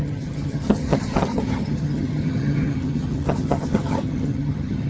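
Chef's knife cutting through a rolled, sauce-soaked flatbread and knocking on a wooden cutting board: two quick runs of sharp knocks, about a second in and again about three and a half seconds in. A faint steady low hum lies underneath.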